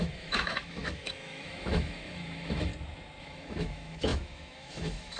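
1964 Ford Galaxie's windscreen wiper motor running on its second speed. A steady motor hum is broken by a regular knock about every three-quarters of a second as the wiper arms sweep and reverse.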